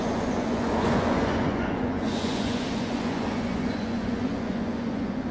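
Moscow Metro platform: the steady rumble of a metro train with a low, even hum, and a brief hiss about two seconds in.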